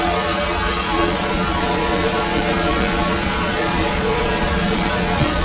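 White noise run through Ableton Live's Resonators effect, tuned to the note C2: a steady hiss with a drone of evenly spaced, held resonant tones over it, the resonances mixed partly wet with the dry noise.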